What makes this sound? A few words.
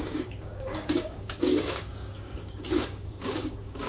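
crisps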